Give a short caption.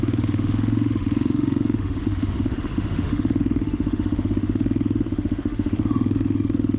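KTM supermoto motorcycle engine running close up under the rider, pulling along slowly through traffic.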